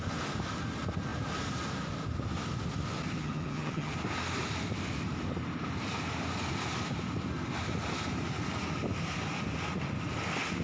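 Wind buffeting the microphone and water rushing and churning along the hull of a fishing boat under way, with the boat's engine running underneath. It is a loud, steady rush.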